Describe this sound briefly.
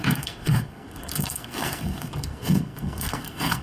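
Hands mixing, stretching and squishing slime, making dense, irregular sticky crackles and pops.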